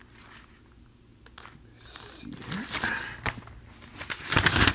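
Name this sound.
paper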